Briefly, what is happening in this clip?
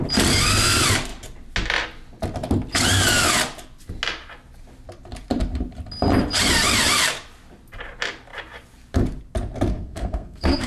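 Cordless power driver spinning out the cover-plate screws of a Ford 3.5L EcoBoost vacuum pump.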